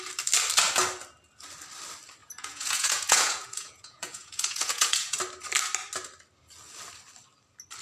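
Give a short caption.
Crisp fried pani puri shells being crushed by hand in a stainless steel bowl.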